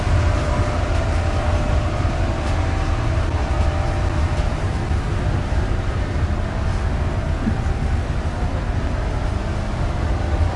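A steady low rumble with a faint, even hum above it, unchanging throughout.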